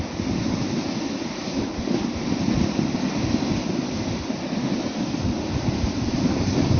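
Snowboard sliding and scraping over hard, wind-crusted snow, a steady hiss, with wind buffeting the microphone; it grows a little louder near the end.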